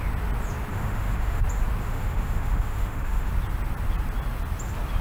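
Outdoor ambience: a steady low rumble of wind on the microphone, with three short, high bird chirps.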